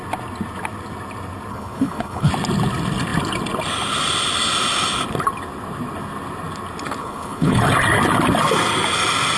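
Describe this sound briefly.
Scuba regulator breathing heard underwater.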